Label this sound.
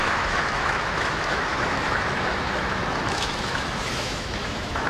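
applause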